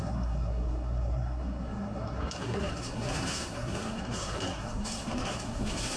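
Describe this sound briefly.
City bus interior with the engine running in a low drone that fades and comes back.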